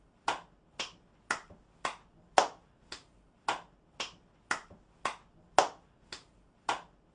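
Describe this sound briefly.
Hand clapping.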